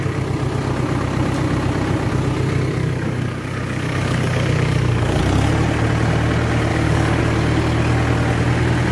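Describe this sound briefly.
Mahindra 575 DI tractor's four-cylinder diesel engine running steadily under load.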